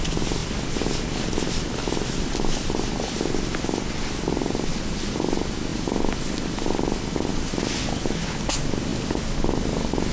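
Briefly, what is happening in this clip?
Kitten purring steadily in a close, even rhythm while being stroked.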